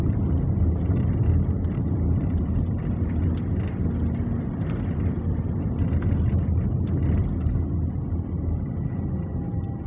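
Steady low rumble of a car driving, heard from inside the cabin: engine and tyre noise on the road.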